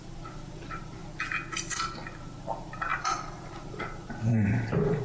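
Ice and water shifting in a clear plastic tumbler as it is picked up and handled, with a few light clicks and knocks. About four and a half seconds in comes a short, louder low vocal sound from the man, falling in pitch.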